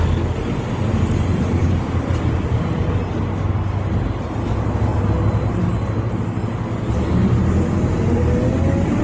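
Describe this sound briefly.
City bus driving, heard on board: a steady low rumble of engine and road.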